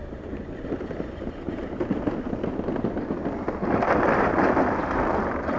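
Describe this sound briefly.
Battery-powered Power Wheels ride-on toy car rolling down a grass slope and onto an asphalt driveway, its hard plastic wheels giving a crackling rattle.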